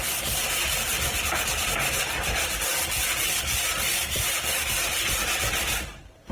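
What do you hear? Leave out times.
Hand sanding of a wooden table top with sandpaper, rubbed back and forth in rapid even strokes.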